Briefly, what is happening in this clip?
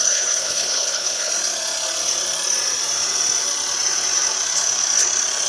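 CNC-converted benchtop milling machine cutting a metal plate with an end mill: a steady high whine over the continuous noise of the cut.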